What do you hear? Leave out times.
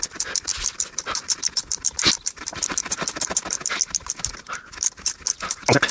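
Hand ratchet clicking in rapid, even strokes as a new exhaust manifold stud is run into the VW Polo's 1.4 16V engine.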